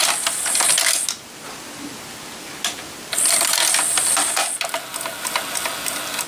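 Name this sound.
CD changer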